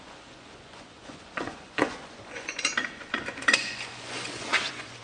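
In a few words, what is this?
hand tools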